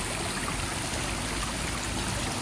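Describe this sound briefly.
Shallow mountain stream running over a bed of stones and pebbles: a steady rush and trickle of water.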